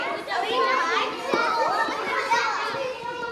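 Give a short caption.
A class of young children all calling out at once, loud, high and overlapping, as they scramble into small groups in a drama game.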